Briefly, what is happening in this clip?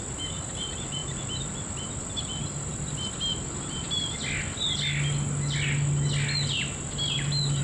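Birds chirping in a tree: scattered short high calls with a few quick runs of notes, over a steady high-pitched insect drone and a low hum that comes and goes.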